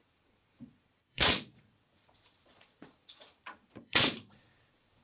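Pneumatic nail gun firing two sharp shots about three seconds apart, driving nails to tack wooden ribband battens to the boat's molds, with faint clicks of handling between the shots.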